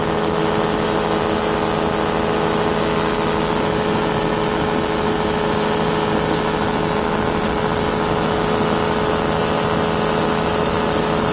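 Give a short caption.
Rotax 582 two-stroke twin engine of a Beaver RX550 ultralight running steadily in flight, with the propeller.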